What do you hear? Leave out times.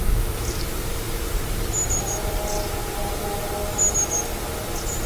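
Outdoor field ambience.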